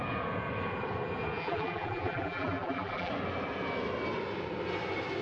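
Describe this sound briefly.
Jet airliner engines at takeoff thrust: a steady, loud roar as the aircraft climbs out.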